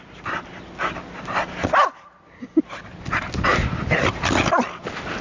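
Dog barking in a string of short barks, the loudest about two seconds in and another near the end.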